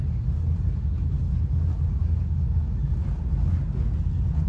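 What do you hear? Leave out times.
Steady low rumble of a diesel-hauled Caltrain Gallery bilevel coach running at speed along the track, heard from inside the car.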